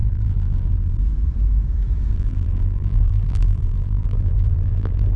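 Volkswagen Kombi van running on the road, heard from inside the cab: a steady low engine and road rumble, with a brief click about halfway.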